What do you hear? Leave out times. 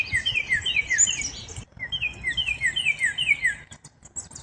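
Small songbirds calling repeatedly, in a series of phrases of quick repeated high notes with short gaps between them.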